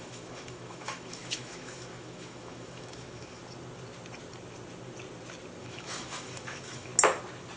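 Close-miked chewing of food with the mouth closed, with a few faint mouth clicks and one sharper, louder click near the end, over a steady low hum.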